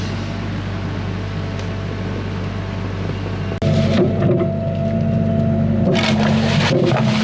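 Hyundai HX85A excavator's diesel engine running steadily. About three and a half seconds in it grows louder, with a steady hydraulic whine, and the bucket knocks against rock several times as it digs.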